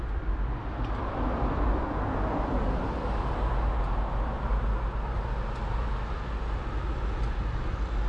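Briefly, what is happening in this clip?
Steady low rumble of wind and road noise on a GoPro mounted on a moving bicycle.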